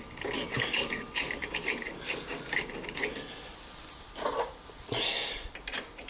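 Light metallic clinks and scraping as a steel end cap and a thin steel plate are fitted by hand onto the threaded end of an axle: a quick run of small clicks through the first three seconds or so, then a few scattered rubs and a single click near the end.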